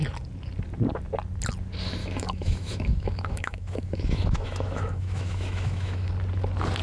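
Close-up eating sounds: a man biting and chewing food, with many irregular sharp mouth clicks over a steady low hum.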